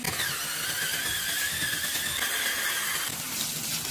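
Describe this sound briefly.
A sponge scrubbing wet bathtub and tile surfaces, rubbing in quick repeated strokes.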